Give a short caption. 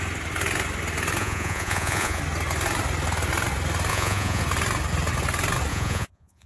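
Small gasoline engine swapped into a golf cart, running steadily and loud with a rough, clattery note.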